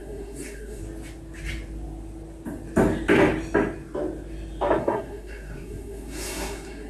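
A woman crying quietly: a few short sobs and catching breaths from about two and a half seconds in, then a sniff near the end, over a steady faint hum.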